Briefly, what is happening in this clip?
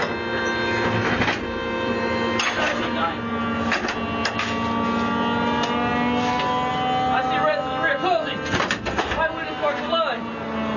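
Crew compartment of an M109A6 Paladin self-propelled howitzer: a steady mechanical hum from the running vehicle, with scattered metal clanks and knocks, and voices over it.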